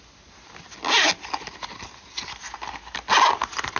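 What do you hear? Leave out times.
Close-up handling noise of hands working plastic packaging, toys and a piping bag.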